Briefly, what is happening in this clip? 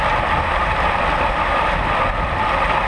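Steady wind rush on a bicycle-mounted action camera moving at race speed in a cycling peloton, mixed with tyre and road noise from the bikes.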